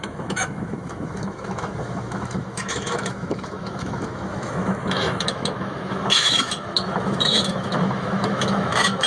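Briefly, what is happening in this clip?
Six-cylinder diesel engine of a Doosan DX255LC excavator idling steadily.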